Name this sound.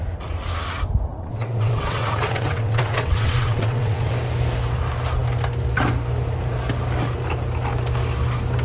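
scraping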